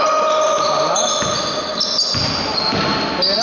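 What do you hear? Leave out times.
A basketball being dribbled on a hardwood gym floor during live play, with men's voices calling out throughout.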